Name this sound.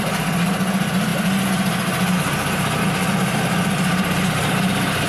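outboard motor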